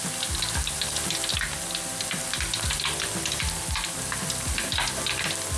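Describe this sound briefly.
Peyek (rice-flour and wet-anchovy crackers) sizzling and crackling steadily as they deep-fry in hot oil in an aluminium wok, with a slotted spatula stirring and pressing them in the oil.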